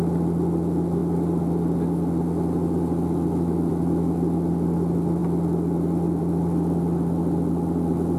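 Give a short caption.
Steady drone of a De Havilland Canada Dash 8 Q400's turboprop engines and six-bladed propellers heard from inside the passenger cabin in flight: a deep, even hum with a strong steady tone over a rushing roar, holding constant throughout.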